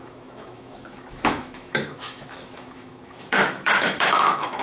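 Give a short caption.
Sharp knocks and taps on a hardwood floor as a toddler plays: two single knocks.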